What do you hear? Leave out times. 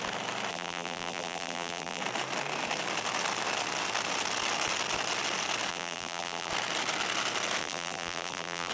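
Top Fuel dragster engine idling on nitromethane: a loud, steady, rough running noise that holds without revving throughout.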